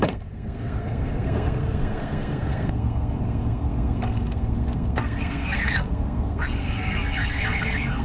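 A steady low engine hum comes in about two and a half seconds in, over rough wind noise on the microphone. A sharp click sounds just at the start.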